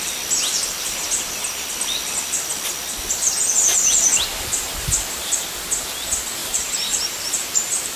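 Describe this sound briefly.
Outdoor bird chirps and high trills.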